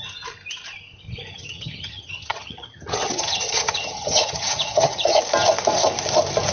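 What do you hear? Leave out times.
Wooden spatula stirring and scraping fried rice with egg in a metal wok over a wood fire.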